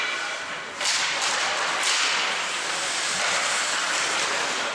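Ice hockey play at a faceoff. Sharp stick-and-puck hits come about one and two seconds in, followed by steady scraping of skates on the ice.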